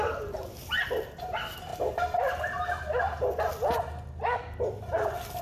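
An American Pit Bull Terrier puppy barks in a quick run of short, high yips, about two a second, with a couple of longer whining notes between them.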